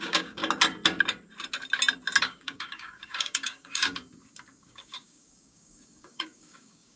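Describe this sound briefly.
Clicking and rattling of a steel bracket and bolt being fitted to a sawmill's steel frame.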